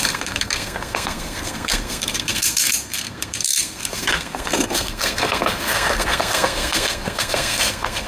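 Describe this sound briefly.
A brown paper envelope being opened and handled: paper crinkling and rustling with many irregular sharp crackles and clicks.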